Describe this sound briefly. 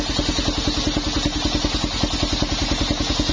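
Stationary engine running steadily to drive a belt-driven circular sawmill, with a fast even pulse and a steady hum, as old coconut timber is fed through the saw blade.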